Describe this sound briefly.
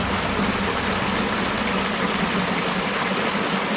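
A small mountain creek running and splashing over rocks in shallow cascades, a steady rush of water.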